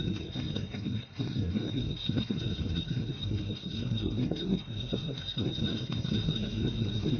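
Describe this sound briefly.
Wheels of a two-dog draft cart rolling over asphalt: a steady rumble, with a faint, steady high whine above it.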